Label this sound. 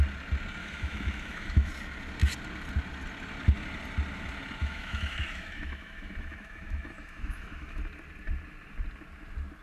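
footsteps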